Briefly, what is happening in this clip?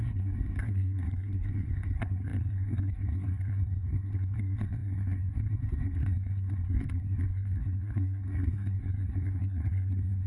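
Steady low rumble from a GoPro mounted on a cyclocross bike riding dirt singletrack: wind on the microphone and trail vibration through the mount, with scattered small knocks from bumps.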